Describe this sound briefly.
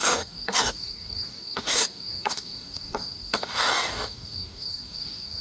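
Steady high-pitched chirring of insects in the grass. Over it come scattered knocks and taps of a cleaver, first in a bowl of minced meat.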